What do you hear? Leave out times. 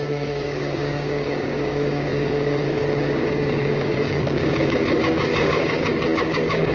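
An engine running steadily, gradually getting louder.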